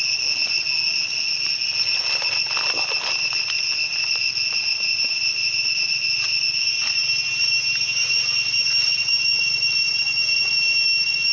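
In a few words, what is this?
insects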